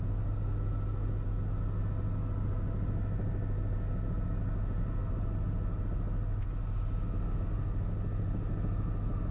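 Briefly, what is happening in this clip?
Helicopter turbine and rotor noise heard inside the cabin in steady flight.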